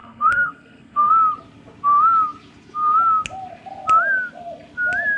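Short clear whistled notes repeating about once a second, edging up in pitch toward the end, with a caged dove's softer low cooing between them. A few sharp clicks cut across.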